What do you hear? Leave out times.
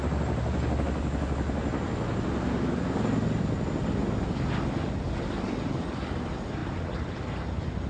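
Military helicopter flying overhead.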